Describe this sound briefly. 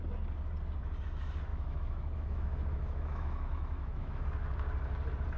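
Volvo truck's diesel engine running at low revs, heard from inside the cab as a steady low rumble while the lorry creeps forward.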